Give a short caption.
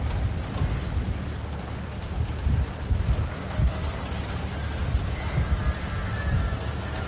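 Strong wind buffeting a phone microphone in a desert dust storm: a heavy, fluttering rumble with a steady hiss above it. Faint higher calls come through now and then.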